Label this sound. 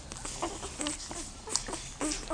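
puppy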